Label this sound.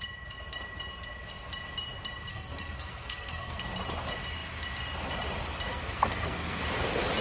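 crossing bell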